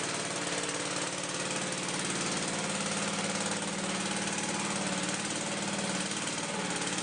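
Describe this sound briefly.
Sears Hydro-Trac garden tractor engine running steadily at idle.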